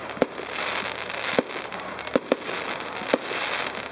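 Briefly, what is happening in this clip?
Aerial fireworks firing in quick succession.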